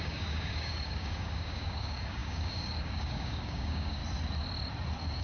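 Crickets trilling steadily in the background over a low rumble, with one sharp click near the end.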